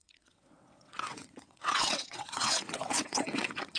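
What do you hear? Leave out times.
Close-miked crunching and chewing of a crisp pan-fried chicken-skin dumpling.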